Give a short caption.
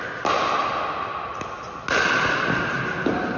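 Pickleball paddles striking a plastic ball in a rally: three sharp pops.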